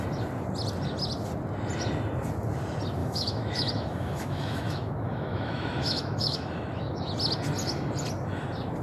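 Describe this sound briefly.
Small birds chirping in short, repeated high notes, over a steady low background rush.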